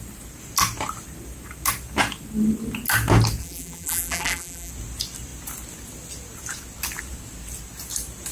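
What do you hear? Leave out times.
Clear glitter slime being folded, stretched and pressed by hand, making irregular sticky clicks and pops that come in clusters, with short quieter gaps between.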